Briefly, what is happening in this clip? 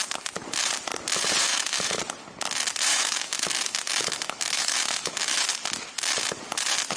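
A 100-shot, 8 mm consumer firework battery cake firing in rapid succession: a near-continuous stream of small launches and crackling bursts.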